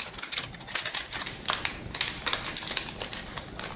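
Trading cards being pulled from a booster pack and thumbed through in the hands: a rapid, irregular run of light clicks and snaps of card stock.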